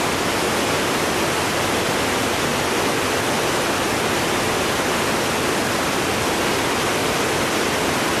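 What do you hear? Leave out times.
Loud, steady rush of creek water tumbling over a dam and through whitewater rapids. The creek is running fast and high after rain.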